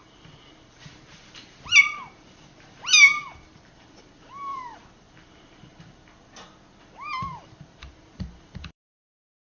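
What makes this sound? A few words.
cat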